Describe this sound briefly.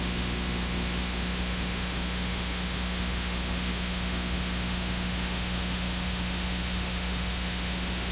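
Steady, loud static hiss with a low steady hum underneath: an empty audio track carrying only noise, no recorded sound.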